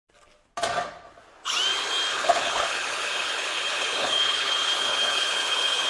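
Angle grinder with a thin cutting disc starting up about one and a half seconds in. Its whine rises quickly to a steady high pitch and it runs at speed until it cuts off suddenly near the end. A short clatter comes just before it starts.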